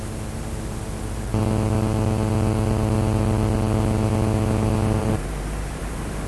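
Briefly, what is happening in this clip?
Electrical buzzing hum with tape hiss on a blank, glitching stretch of an old VHS tape transfer.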